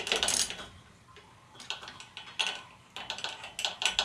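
Ratchet handle clicking in short runs as a long hex socket on an extension spins out the loosened 5 mm hex bolt at the bottom of a suspension fork leg. The bolt turns freely. There is a pause of about a second soon after the start, then the clicking picks up and is densest near the end.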